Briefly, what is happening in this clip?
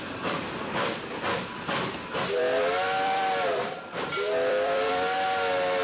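The Handy Dandy No. 9 steam locomotive, heard from the cab. Its exhaust chuffs in a steady beat.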